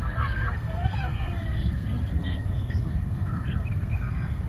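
Several small birds chirping and whistling in short, overlapping calls over a steady low rumble.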